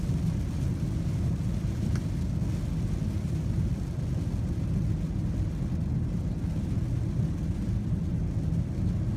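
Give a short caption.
Cabin noise inside a 2016 Audi Q5 3.0 TDI cruising at about 44 mph in heavy rain: a steady low rumble from the road and drivetrain with the hiss of rain and tyres on the wet road. A few faint ticks stand out here and there.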